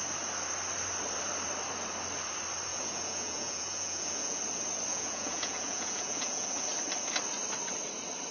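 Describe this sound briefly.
Coleman gasoline (white-gas) lantern burning with a steady rushing hiss after being lit and adjusted.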